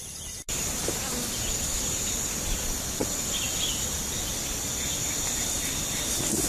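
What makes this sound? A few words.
insects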